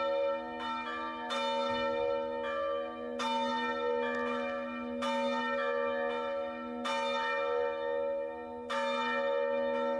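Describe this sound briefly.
Bells struck one after another, each stroke ringing on with long, steady tones.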